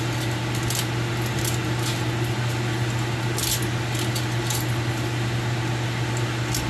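A steady low mechanical hum, like a running fan or motor, with a few light, scattered clicks of small metal pieces being handled.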